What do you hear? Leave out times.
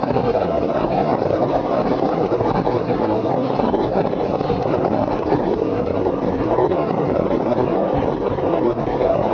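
Steady wind noise on the microphone of a Honda CB400 Super Bold'or motorcycle under way, with road and riding noise beneath and no distinct engine note.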